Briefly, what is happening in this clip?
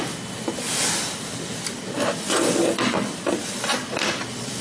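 Hands handling a perfboard circuit board on a tabletop: a series of light, sharp clicks and taps with rubbing between them.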